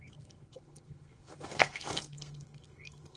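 Wet green algae bait being squeezed and kneaded by hand: faint sticky clicks and squelches, with one louder wet squish about one and a half seconds in.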